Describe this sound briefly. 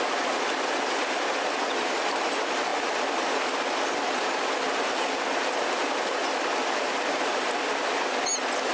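Steady, even rush of falling and flowing water from a waterfall and its stream.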